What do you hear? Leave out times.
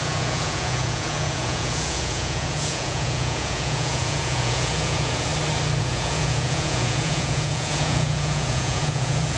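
Norfolk Southern diesel locomotives and freight cars passing close by: a steady diesel engine rumble over the rolling noise of the wheels.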